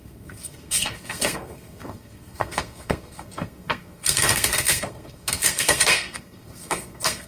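Paper being loaded into a 1949 Underwood Champion typewriter. A sheet rustles, then the platen is rolled in two quick runs of rapid ratchet clicks, followed by a few single clicks as the paper bail is set.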